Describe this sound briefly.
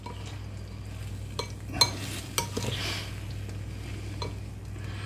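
A metal spoon stirring chicken bites through sticky barbecue sauce in a bowl: soft wet stirring with scattered light clinks of the spoon against the bowl.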